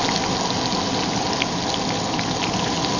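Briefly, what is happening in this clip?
Striped bass fillets frying in butter in a nonstick pan, a steady sizzle dotted with small crackles.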